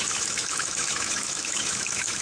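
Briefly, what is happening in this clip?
A few short clucks and sharp clicks from chickens over a steady high insect-like tone.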